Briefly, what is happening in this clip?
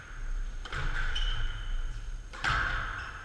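Squash rally.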